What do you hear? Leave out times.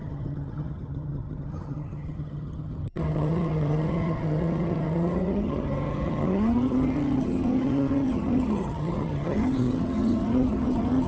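Snowmobile's two-stroke engine under throttle, its pitch rising and falling again and again as the rider works the throttle through the snow.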